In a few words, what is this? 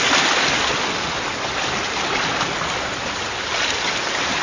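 waves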